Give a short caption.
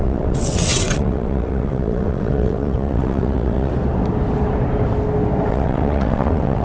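Outdoor ambience on a walk: a steady low rumble.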